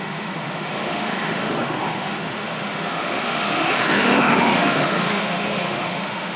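A distant engine passing by, swelling to its loudest about four and a half seconds in and dropping in pitch as it goes past, then fading.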